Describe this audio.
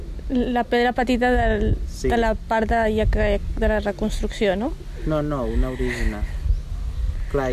Soundscapes > Urban
Conversation in Sukhothai, Thailand (March 4, 2019)
Casual conversation recorded in Sukhothai, Thailand. Features natural speech, subtle laughter, and faint street ambiance.